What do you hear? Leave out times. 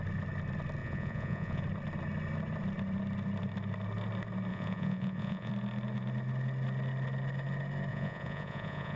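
Motorcycle engine running at track speed.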